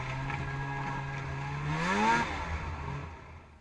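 Snowmobile engine running at a steady speed, then revving up sharply about two seconds in before falling away to quiet near the end.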